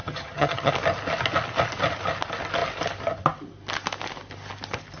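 Wire whisk stirring a wet seed mixture in a plastic mixing bowl: quick, rapid scraping and clicking that pauses briefly about three seconds in, then starts again.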